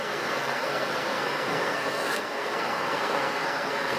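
A petrol pump nozzle's automatic shut-off clicks once about two and a half seconds in as a car's fuel tank is topped off after it has already shut off twice. A steady rushing noise runs underneath.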